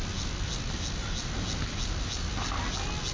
元生公園, Zhongli Dist., Taoyuan City - in the Park
in the Park, Cicada cry, traffic sound
Taoyuan City, Taiwan, 18 August 2017, ~18:00